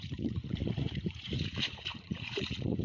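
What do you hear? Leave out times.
A wet cast net being hauled out of shallow muddy water, with water splashing and sloshing in irregular short bursts as the mesh is lifted and dragged.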